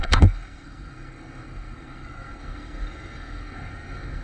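Steady running noise of a motorcycle on the move, engine and road rumble with wind on the microphone, after a few loud thumps in the first half second.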